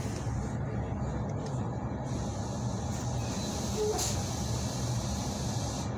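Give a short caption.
Passenger train running, heard from inside the carriage: a steady low rumble of the wheels on the track, with a few brief hissing stretches.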